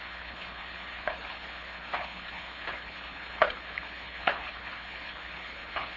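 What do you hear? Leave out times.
Shaved beef and chicken sizzling in a frying pan.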